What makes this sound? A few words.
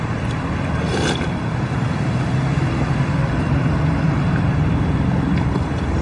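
vehicle engine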